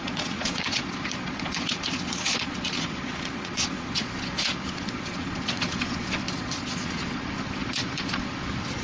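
A sheet of paper being folded and creased by hand into a paper airplane: irregular short crackles and rustles, the sharpest about halfway through and near the end.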